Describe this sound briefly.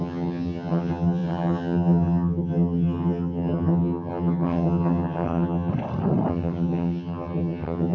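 Rough, steady road noise while riding: a motorcycle engine running with wind buffeting the microphone.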